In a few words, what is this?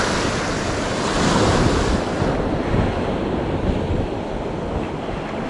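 ocean surf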